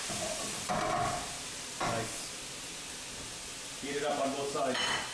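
Food frying in hot oil, a steady sizzle, with a couple of sharp utensil knocks about a second and one and a half seconds in.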